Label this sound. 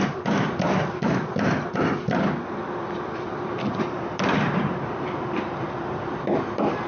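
hammer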